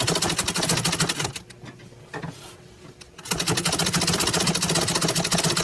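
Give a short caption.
Antique treadle sewing machine stitching at a fast, steady rate, its needle clattering during free-motion embroidery.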